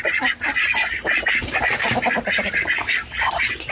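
Poultry calling in a rapid run of short calls, several a second at first and then more irregular, from birds being grabbed and handled in a pen.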